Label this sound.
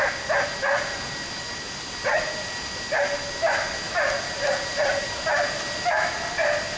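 hound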